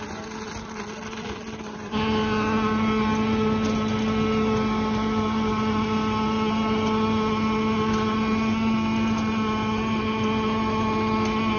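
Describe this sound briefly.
Arc welding on a pulley circular-seam welding machine: the torch arc hisses and crackles steadily as it welds the inner circular seam of a rotating steel pulley drum, over a steady machine hum.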